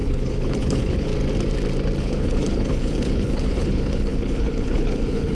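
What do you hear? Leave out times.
ATV engine running steadily under way, a constant drone as the quad drives across a rough field track.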